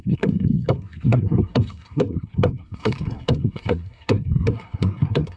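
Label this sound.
boat hull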